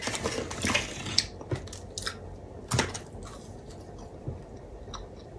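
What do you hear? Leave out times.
A person chewing a soft, bread-like coconut pretzel close to the microphone, with scattered wet mouth clicks.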